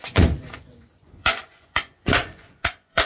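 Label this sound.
tools, car engine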